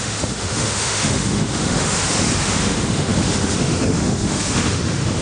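Wind of about 20 knots buffeting the microphone in a steady low rumble, over the rush of choppy water and spray.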